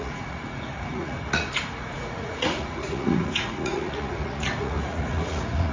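Metal spoon clinking against ceramic and glass soup bowls, about six separate light taps, over a low steady hum.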